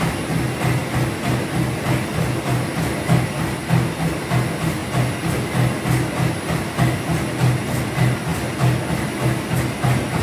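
Running footsteps landing on a motorised treadmill belt in a quick, even rhythm of about three steps a second.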